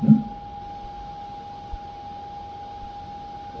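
A spoken word at the very start, then quiet room tone with a thin, steady high-pitched whine running throughout.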